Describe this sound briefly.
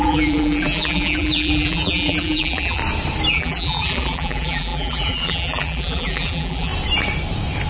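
Outdoor morning ambience of birds calling again and again in short chirps over a steady high-pitched insect drone, with scattered clicks and knocks.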